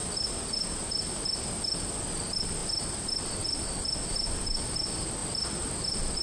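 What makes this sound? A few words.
cricket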